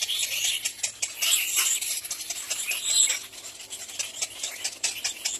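Little egret chicks begging for food at the nest: a fast, high-pitched ticking and scratchy chatter of many rapid clicks, with the rustle of the chicks scrambling in the twigs as they tussle over a fish.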